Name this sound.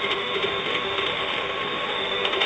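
wood chipper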